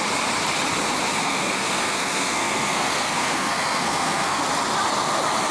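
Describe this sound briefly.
Small waterfall pouring over granite boulders into a rock pool: a steady, loud rush of falling water.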